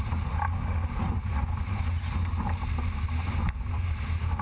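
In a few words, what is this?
wind noise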